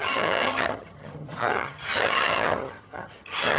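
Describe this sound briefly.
Cordless drill-driver running in about four short bursts, driving screws into the galvanised steel studs and track of a drywall frame, each burst with a grinding rasp of the screw biting into the sheet metal.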